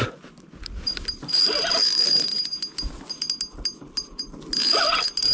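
A spinning reel buzzing and clicking in stretches under the strain of a big sturgeon on the line, with one sharp knock near the start.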